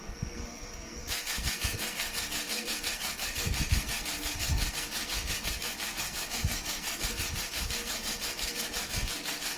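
Camera shutter firing in a long continuous burst, a rapid run of evenly spaced clicks starting about a second in, shooting a handheld focus-stacking sequence for a macro photo. Crickets trill steadily before the burst starts, with a few low handling bumps.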